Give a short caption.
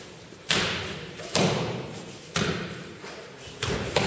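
Aikido practitioners thrown onto tatami mats, landing in breakfalls.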